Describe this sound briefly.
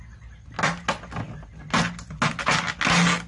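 Thin plastic of a large water jug being cut and handled: scissor snips, crackling and knocking of the plastic.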